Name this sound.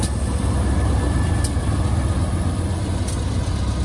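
diesel locomotive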